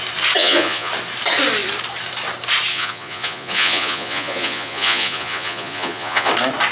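Trigger spray bottle set to a fine mist, spritzing water onto a crumpled paper sheet in a series of short hissing sprays, about one a second.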